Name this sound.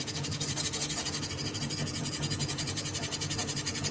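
scrubbing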